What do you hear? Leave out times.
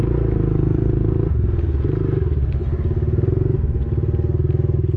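Honda 70 motorcycle's small single-cylinder four-stroke engine running under way.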